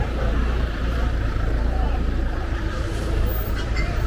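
A motor vehicle running close by on a street, a steady low rumble, under the chatter of people talking.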